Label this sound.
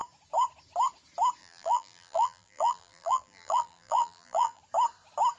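waterhen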